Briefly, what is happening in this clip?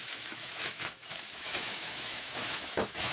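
Plastic bubble wrap crinkling and rustling as it is handled and pulled off a boxed figure, in a run of sharp crackly bursts.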